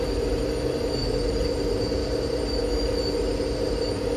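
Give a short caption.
Radio-controlled Liebherr 954 model excavator working.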